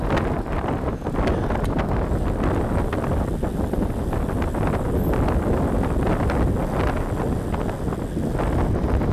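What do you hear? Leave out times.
Wind buffeting the microphone of a camera on a moving road bike, a loud, steady rushing noise.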